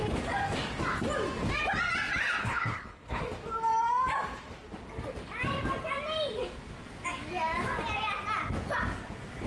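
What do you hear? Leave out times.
Children playing: high-pitched young voices shouting and squealing in short outbursts over a continual clatter of knocks and thumps.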